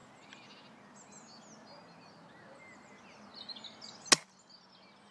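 Novritsch SSG24 spring-powered bolt-action airsoft sniper rifle firing once with a single sharp snap about three and a half seconds in, then a fainter click about a second later. Small birds chirp faintly in the background, most just before the shot.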